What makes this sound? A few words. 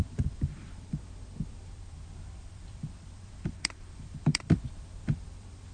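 keyboard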